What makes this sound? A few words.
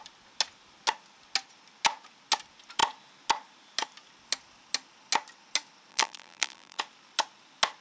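machete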